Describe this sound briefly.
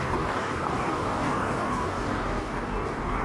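Street traffic: cars passing one after another in a steady wash of tyre and engine noise that swells and fades several times.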